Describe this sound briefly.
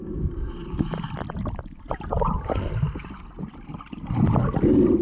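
Water splashing loudly around the camera at the surface.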